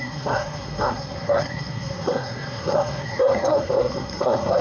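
Frogs croaking in short repeated calls that come closer together in the second half, over a steady high insect trill.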